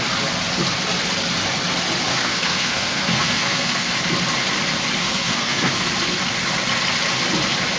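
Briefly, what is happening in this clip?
Steady rushing background noise of an aquarium hall, like running water, holding an even level with no distinct events.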